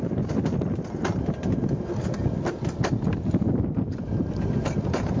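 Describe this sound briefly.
Alpine coaster sled's wheels running along its steel tube rail.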